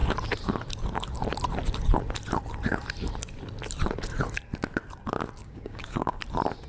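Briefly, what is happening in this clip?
Close-miked biting and chewing of a crunchy food: dense crackling crunches and mouth clicks, with louder sharp bites standing out here and there.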